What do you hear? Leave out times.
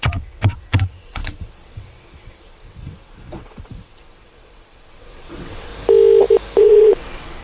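Snom VoIP desk phone.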